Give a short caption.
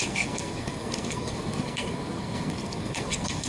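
Scissors snipping the edge of a small plastic cup: a few faint, scattered clicks of the blades closing.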